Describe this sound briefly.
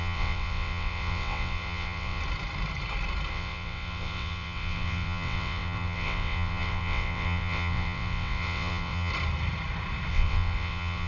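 Motorcycle engine running steadily on a ride along a dirt road, heard through heavy wind buffeting on the on-board microphone, with a few brief louder moments.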